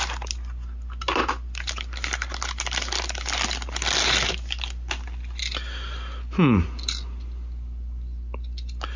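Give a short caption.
Thin plastic wrapping and a cardboard toy box being handled and opened: short bursts of crinkling and tearing as a small die-cast car is pulled out of its bag.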